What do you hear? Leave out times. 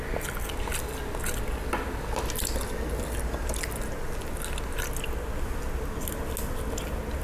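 Close-miked mouth sounds of a person eating: chewing and biting with scattered crisp crunches and wet clicks.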